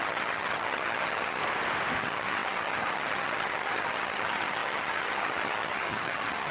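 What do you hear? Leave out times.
Concert-hall audience applauding, starting abruptly and holding steady.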